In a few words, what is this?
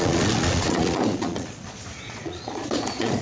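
pigeon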